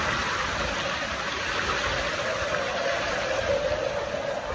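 Shallow rocky stream rushing and splashing over stones in small cascades, a steady even rush of water.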